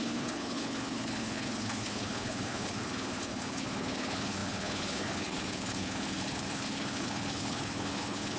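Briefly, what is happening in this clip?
ATV (quad bike) engine running while riding, its pitch rising and falling as the throttle is worked.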